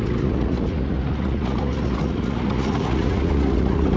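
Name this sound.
buggy engine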